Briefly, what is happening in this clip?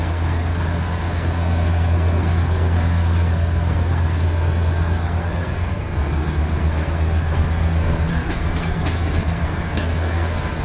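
Diesel railcar running along the track: a steady low engine drone under a haze of wheel and rushing air noise.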